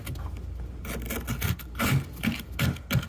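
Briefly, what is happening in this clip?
A plastic scraper scraping thick freezer frost off a wall in long, loud scrapes. Between the scrapes come stretches of quieter crumbly crackling as the frost breaks away.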